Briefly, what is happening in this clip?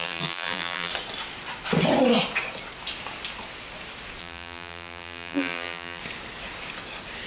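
Dogs playing.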